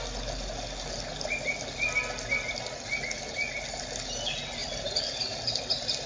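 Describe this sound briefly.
Birds chirping in short, quick runs of high notes several times over a steady hiss of running water.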